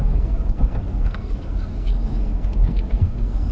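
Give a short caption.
Toyota 120-series Prado with a V6 and automatic gearbox driving slowly along a rough dirt 4x4 track: a steady low rumble of engine and tyres with frequent knocks and rattles as it goes over bumps.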